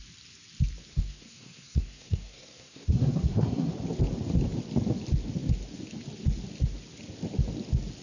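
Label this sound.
heartbeat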